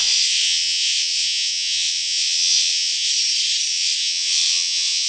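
Steady, high insect chorus of the rainforest, setting in about half a second in and holding level. Near the end a thin, steady whistling tone joins it.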